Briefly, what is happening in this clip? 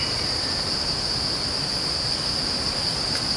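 Steady, continuous high-pitched drone of insects such as crickets or cicadas, an unbroken single tone with a few faint chirps and ticks over it.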